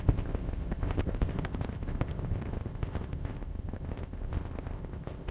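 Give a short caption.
Strong desert wind in a sandstorm buffeting the microphone: a loud, steady low rumble with frequent short crackles from the gusts.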